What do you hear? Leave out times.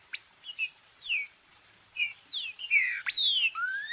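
Green-winged saltator (trinca-ferro) singing.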